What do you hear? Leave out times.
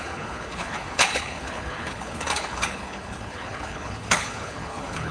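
Aluminium slatted tabletop knocking and clattering on a folding camping wagon's frame as it is fitted and pressed into place.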